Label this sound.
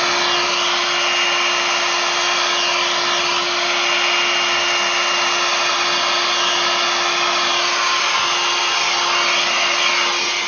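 hair dryer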